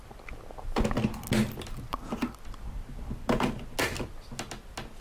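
A few faint, scattered plastic clicks and knocks as the rotary spool holders of a Bambu Lab AMS lite are pushed in by hand onto their mounts.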